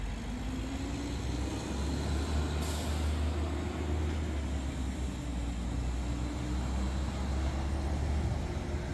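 Elevated passenger train crossing the overpass: a steady, loud low rumble with a steady hum above it, and a brief hiss about two seconds in. A tractor-trailer passing near the end adds road noise.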